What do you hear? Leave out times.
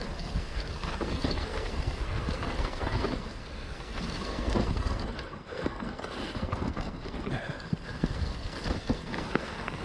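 Mountain bike riding down a dirt trail: tyres rolling on dirt and roots, with constant knocks and rattles of the chain and frame over bumps and wind rumbling on the microphone.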